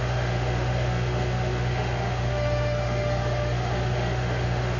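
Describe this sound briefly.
Vintage tractor engine running steadily under way, a constant low hum with no change in speed.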